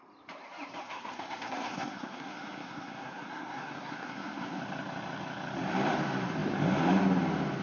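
Volvo S60 2.4 D5 five-cylinder turbodiesel running through a 3-inch stainless catback exhaust with no silencers, idling steadily. In the second half it is revved several times, the pitch rising and falling with each blip and the sound growing louder.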